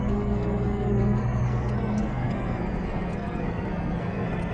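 Lorry's diesel engine and road noise heard from inside the cab while driving: a steady low drone whose note drops a little about two seconds in.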